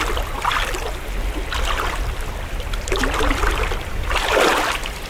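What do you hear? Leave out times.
Legs wading through a shallow stream.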